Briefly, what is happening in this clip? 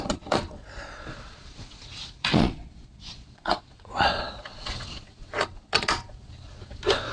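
Irregular clicks, knocks and rustles of guitar cables and jack plugs being handled and plugged in while a small amp head is connected to a speaker cabinet.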